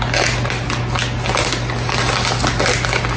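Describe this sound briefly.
Small plastic bag of chili powder crinkling as it is handled and opened: a run of small, irregular crackles.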